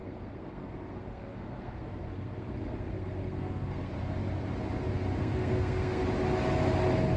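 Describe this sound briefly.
A Class 66 diesel locomotive's EMD two-stroke diesel engine works at full power (notch 8), hauling a heavy freight train up a gradient.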